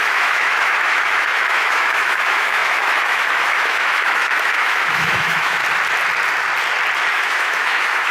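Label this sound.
applause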